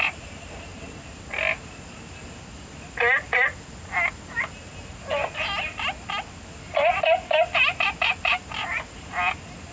青蛙ㄚ婆ㄟ家, 桃米里, Taiwan - Frogs chirping
Frogs chirping, Small ecological pool
Zoom H2n MS+XY
Puli Township, 桃米巷11-3號, September 2015